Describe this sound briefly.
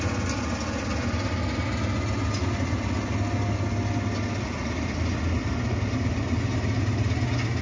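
Combine harvester's diesel engine running steadily at an even speed, a continuous low hum.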